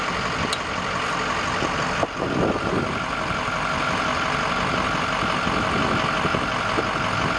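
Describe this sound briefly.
An engine idling steadily.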